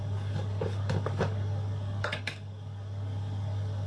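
Light clinks and taps of kitchenware over a steady low hum: a few soft ones about a second in, then three sharp clicks a little over two seconds in.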